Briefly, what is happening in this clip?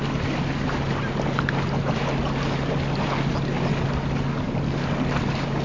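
Boat engine running with a steady low hum over sea-water noise.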